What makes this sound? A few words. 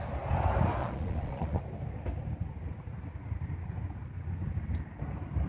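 engine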